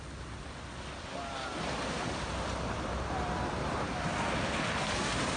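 Small waves washing onto the shore, swelling to a louder wash about four and a half seconds in, with wind on the microphone.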